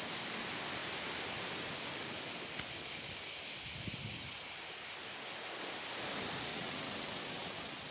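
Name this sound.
insects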